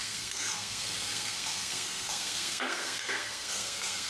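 Diced vegetables sizzling steadily in hot oil in a stainless steel kadai while being lightly sautéed, with a metal spoon scraping and clinking against the pan as they are stirred, most sharply about three seconds in.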